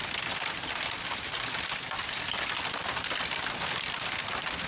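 Small wood and dry-grass fire crackling, with irregular sharp pops over a steady hiss.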